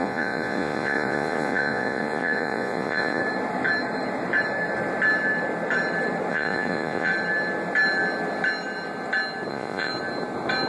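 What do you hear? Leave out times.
Diesel locomotives and passenger cars rolling slowly past close by, a steady rumble with wheels clicking over the rail joints.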